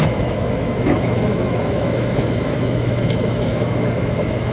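Shirt-finishing machine's blower running steadily, a low, even fan hum as it blows air through the shirt, with a sharp click just after the start.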